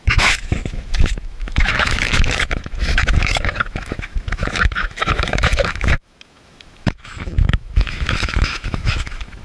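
Crackling, scraping noise right on the microphone of a handheld action camera being handled, in two stretches. The first cuts off suddenly about five and a half seconds in, a single sharp click follows, and then a weaker stretch fades near the end.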